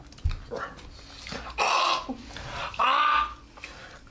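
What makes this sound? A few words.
gagging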